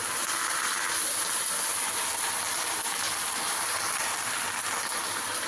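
Bok choy sizzling in hot oil in a wok as it is stir-fried: a steady hiss, with light clicks of a metal spatula against the pan.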